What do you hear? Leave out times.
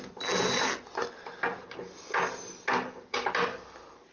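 Screws being driven into a wooden door to fix a door latch.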